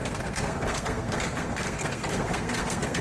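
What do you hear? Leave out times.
Belt-driven sugarcane crushing mill running: its iron gears and rollers clatter in a fast, steady rattle as cane stalks are fed in and crushed.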